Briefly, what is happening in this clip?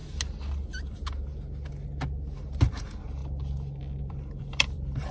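Plastic clicks and taps from a drink bottle's flip-top lid being handled and screwed onto the bottle.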